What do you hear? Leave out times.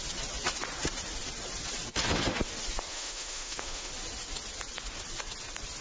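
A steady crackling hiss dotted with scattered sharp clicks.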